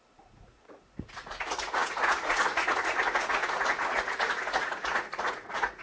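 Audience applause, starting about a second in and dying away near the end.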